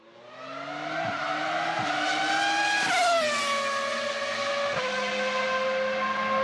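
A vehicle engine fading in and rising steadily in pitch for about three seconds. It then drops quickly and holds a steady note until it fades out at the end.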